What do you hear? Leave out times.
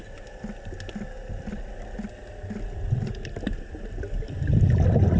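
Underwater breathing through a scuba regulator.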